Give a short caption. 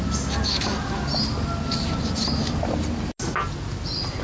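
Kitchen knife slicing firm green tomatoes on a wooden chopping block: irregular sharp taps as the blade goes through and meets the wood. Short high chirps, typical of small birds, recur in the background.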